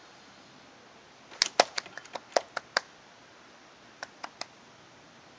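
One person clapping hands: a quick run of about nine claps, then three more about a second later.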